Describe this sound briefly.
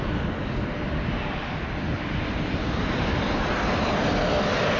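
KLM Embraer E190 jet airliner on final approach passing low overhead with its twin turbofans at approach power.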